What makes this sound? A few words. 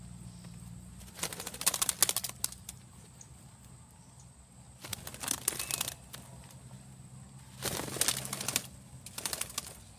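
parrot wings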